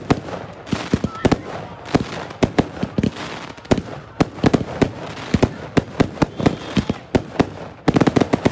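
Fireworks going off: a fast, irregular run of sharp bangs from bursting shells with crackling between them, the bangs coming thickest about eight seconds in.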